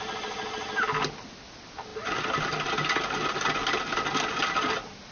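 AEG Lavamat 8000 Series front-loading washing machine struggling with an unbalanced load in its spin after the first rinse. The drum motor's steady whine winds down about a second in. After a pause, the drum tumbles the laundry to redistribute it, a sped-up stretch full of clicks. Near the end the motor whine rises again as it tries another spin-up.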